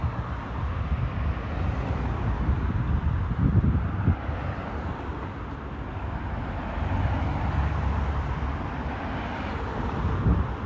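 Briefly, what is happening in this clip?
Road traffic: cars driving past at a city intersection, a continuous hiss of tyres and engines.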